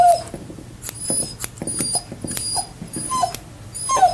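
Tibetan Terrier puppy whimpering in several short, high whines that drop in pitch, while grooming scissors snip around its feet with sharp metallic clicks.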